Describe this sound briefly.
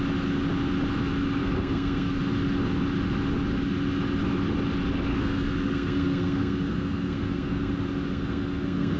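John Deere combine harvester running in a soybean field: a steady engine and machinery drone with a constant hum over a low rumble.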